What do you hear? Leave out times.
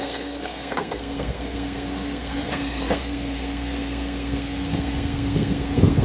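Doosan DX140W wheeled excavator working.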